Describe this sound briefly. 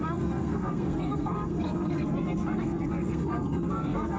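Steady loud drone of a jet airliner's engines and airflow heard inside the cabin in flight, with indistinct voices of people talking under it.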